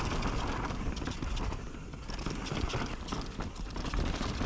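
Mountain bike riding down a rough trail, as heard by an action camera mounted on the bike or rider: a steady rumble of tyres on dirt and roots, with rapid rattling and knocking from the bike.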